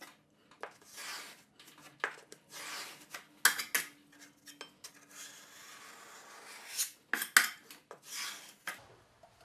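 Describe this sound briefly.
Steel putty knife packing thick drywall mud into a gap in an inside drywall corner: a long series of short, irregular scrapes and taps of the blade against the board and the mud.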